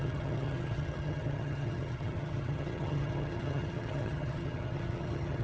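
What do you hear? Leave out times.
Heavy snow-clearing machine's diesel engine running steadily.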